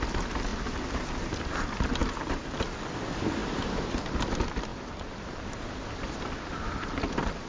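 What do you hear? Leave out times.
A mountain bike descending a rough dirt trail, heard from a GoPro on the bike or rider: wind buffets the microphone over a steady crunch and clatter of tyres on loose ground and the rattle of chain and frame.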